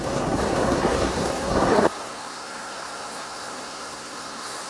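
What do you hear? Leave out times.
Outdoor noise.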